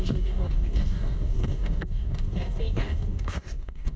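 Steady low rumble of a car's engine and road noise heard inside the cabin, the car crawling at walking pace while towing a large car trailer. Quiet voices talk over it.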